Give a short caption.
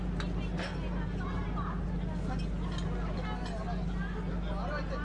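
Background chatter of many voices over a steady low hum, with scattered short clicks.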